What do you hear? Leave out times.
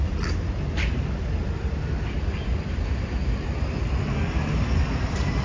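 Road traffic at a busy junction: a steady rumble of passing and idling vehicles.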